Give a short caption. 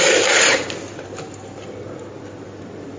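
Kitchen knife chopping green garlic stalks on a cutting board.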